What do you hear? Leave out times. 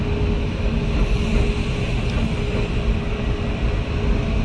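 Kintetsu electric train running along the tracks, with steady rolling noise and a faint steady hum.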